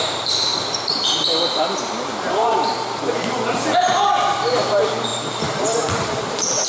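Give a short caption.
Basketball game sounds in a large gym: the ball bouncing on the court floor, sneakers squeaking in short high chirps, and players' indistinct calls.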